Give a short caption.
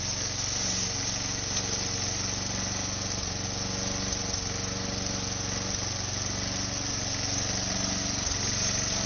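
Gasoline walk-behind rotary lawn mower engine running steadily under load while cutting grass.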